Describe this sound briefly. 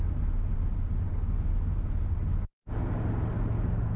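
Steady engine and tyre drone inside a car's cabin while driving at highway speed.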